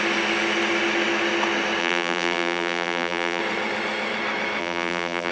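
Cordless drill running steadily, spinning a 350 V8's oil pump through a priming adapter in the distributor hole, with the oil pressure up at about 50 psi. It makes a steady whir whose tone changes slightly about halfway through.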